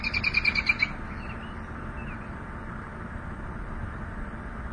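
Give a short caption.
Recording of an American robin's laughing alarm call.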